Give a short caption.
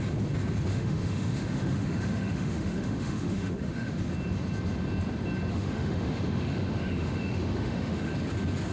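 Freight train's cars rolling past, steel wheels rumbling and clacking over the rails in an even, unbroken run, with a steady high-pitched tone above the rumble.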